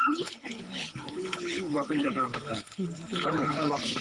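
Voices of people and children at a gathering, talking and calling out, including a couple of short rising-and-falling calls near the start and near the end, with a few light clicks and knocks.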